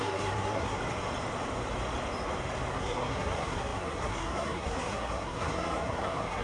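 A freight train of autorack cars rolling past, with a steady noise of steel wheels on the rails.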